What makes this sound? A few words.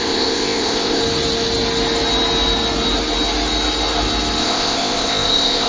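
pressure washer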